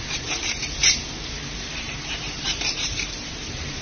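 Kitchen knife scoring slits into a raw mackerel: a few short, light scraping cuts, one group around the first second and another near three seconds in.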